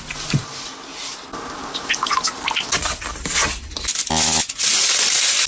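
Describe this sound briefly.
Close-up handling sounds of hair- and skin-care products: scattered clicks and taps.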